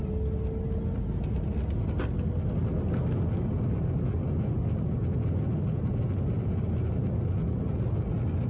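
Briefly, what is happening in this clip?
Boeing 737-800 cabin noise during landing: a steady rumble of engines and airflow.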